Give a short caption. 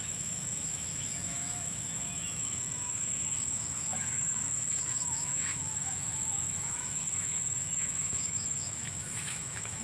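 Steady high-pitched drone of insects over a low rumble of wind and handling noise, with a few faint chirps.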